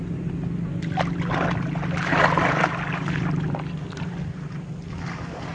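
Water splashing and sloshing in shallow muddy water, a run of splashes that builds to its loudest in the middle and then dies away, over a steady low hum.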